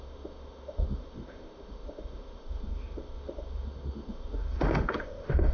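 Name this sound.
hum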